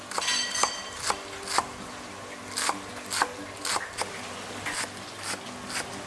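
Steel cleaver chopping a bundle of Chinese chives on a thick wooden chopping block: sharp knocks of the blade hitting the wood, about two a second.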